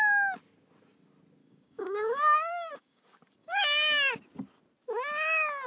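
A domestic cat meowing four times in a row. Each meow lasts under a second, and most rise and then fall in pitch.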